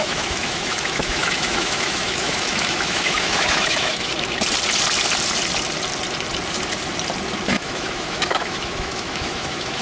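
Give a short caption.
Chicken pieces deep-frying in a pot of hot oil: a steady, dense sizzle and crackle.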